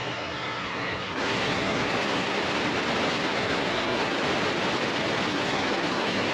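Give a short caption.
Steady rushing of Bridal Veil Falls, the 60-metre waterfall, heard through the forest.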